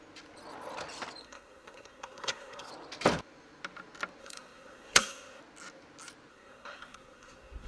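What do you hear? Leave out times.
Hand tools worked at a car's oil-pan drain plug: scattered metallic clicks, taps and scrapes.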